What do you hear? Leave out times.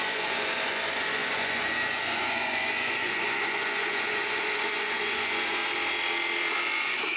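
Abrasive cut-off saw grinding through several steel reinforcing bars at once, a steady harsh grinding.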